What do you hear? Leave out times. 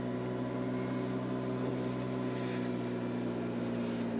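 Wolf Islander scooter's small engine running at cruising speed.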